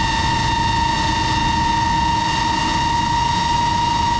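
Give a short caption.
FPV drone's electric motors and propellers whining steadily, heard from the camera on board.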